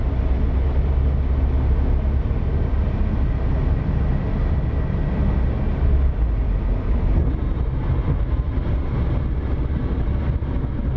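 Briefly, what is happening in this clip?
Cockpit noise of a light single-engine propeller aircraft at low power on approach and landing roll: steady engine and propeller drone mixed with airflow noise.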